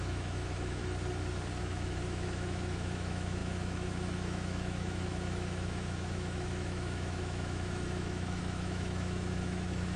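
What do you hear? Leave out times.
Steady hiss with a low, even hum and a few faint steady tones: background noise of a recording with no live sound on it.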